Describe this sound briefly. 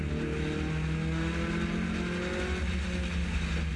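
Onboard sound of a front-wheel-drive race car's engine lapping an oval.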